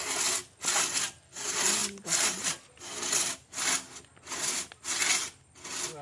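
Two-man crosscut hand saw cutting through a felled tree trunk, drawn back and forth in even rasping strokes, about two a second. The strokes fade out near the end as the sawing stops.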